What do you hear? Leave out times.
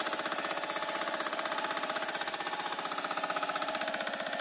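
Single-cylinder Lombardini diesel engine of a two-wheel tractor (power tiller) running under load as it pulls a trailer of firewood, with a rapid, even beat.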